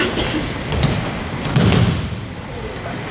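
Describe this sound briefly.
Judo throws landing on the mats: bodies hitting the mat with breakfall slaps. Two heavy slams stand out.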